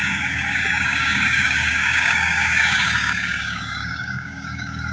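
Sonalika DI-50 RX tractor's diesel engine running steadily under load while pulling a tillage implement through a field, heard from a distance; the sound dips a little about four seconds in as the tractor moves away.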